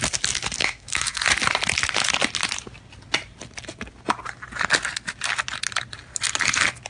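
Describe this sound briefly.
Plastic packaging crinkling and tearing as the clear wrap and label are pulled off a plastic toy pumpkin.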